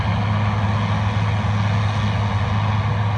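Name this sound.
farm machinery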